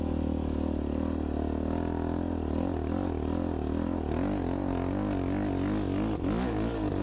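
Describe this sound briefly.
A sport quad's single-cylinder engine being ridden hard over a trail, its revs rising and falling again and again as the throttle is worked. Now and then there are clattering knocks.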